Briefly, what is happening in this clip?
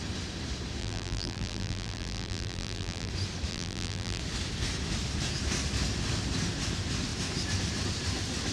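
Freight train of loaded tank cars and boxcars rolling steadily past.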